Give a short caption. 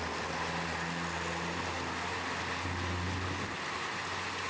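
Heavy rain mixed with hail pouring down steadily, a dense even hiss.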